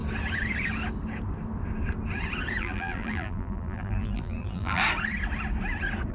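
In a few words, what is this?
birds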